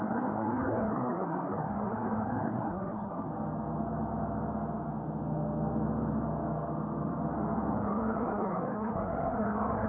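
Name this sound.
gong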